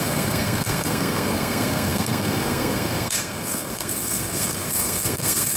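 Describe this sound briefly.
Folding metal camp frame being unpacked and set up: its metal tubes clink and knock against each other, along with rustling of a bag and fabric.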